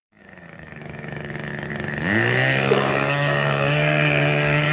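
Small engine of a radio-controlled model floatplane fading in, then rising in pitch about two seconds in and holding a steady note at high throttle as the plane runs across the water to take off.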